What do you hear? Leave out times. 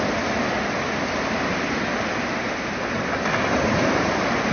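Sea surf.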